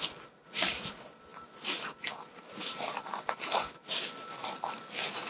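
Footsteps crunching on dry ground and brush, about one step a second, with rustling between steps.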